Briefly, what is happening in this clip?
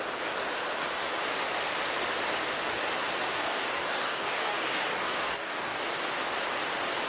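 Heavy thunderstorm rain falling in a steady downpour.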